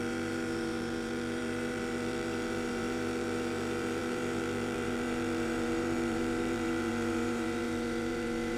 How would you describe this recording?
Ventilation extractor subtly changing pitch in the breeze.